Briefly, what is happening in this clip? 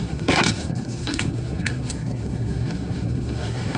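Blue masking tape being handled and pressed around a wire to make a label flag: light rustles, taps and small clicks.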